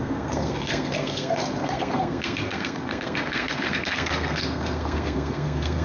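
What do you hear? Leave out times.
Strawberry lemonade poured from a plastic bottle into a glass pitcher of ice: faint pouring and dripping.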